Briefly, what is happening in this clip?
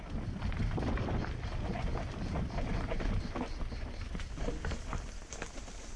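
Mountain bike descending a rough dirt trail at speed: tyres crunching over dirt and loose stones, with many rattling clicks and knocks from the bike and a low wind rumble on the camera's microphone.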